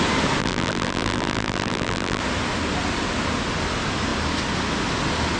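Small waves breaking and washing up a sandy beach, a steady rushing noise.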